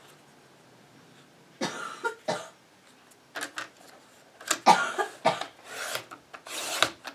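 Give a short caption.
Sliding paper trimmer cutting through two layered sheets of craft paper.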